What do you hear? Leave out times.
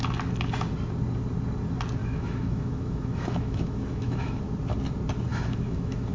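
Metal spoon scraping and clicking in a plastic tub of potting soil as rocks are picked out of the dirt: a scattered series of short scrapes and clicks over a steady low hum.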